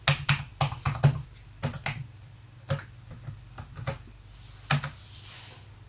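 A password being typed on a Lenovo ThinkPad X131e laptop keyboard: a run of irregular key clicks that stops about four and a half seconds in.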